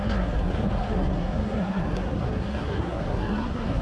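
Escalator running while being ridden: a steady mechanical hum over a low rumble, with the general din of a busy indoor space around it.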